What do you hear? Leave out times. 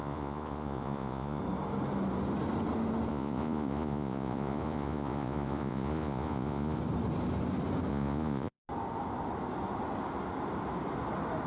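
An Alstom Citadis tram passing with a rising and falling whine over steady street noise.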